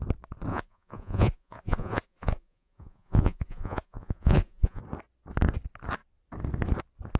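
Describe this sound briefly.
Two plastic syringes with needles worked right at a pair of microphones: rapid, irregular close-up clicking and scratching with a low rumble underneath.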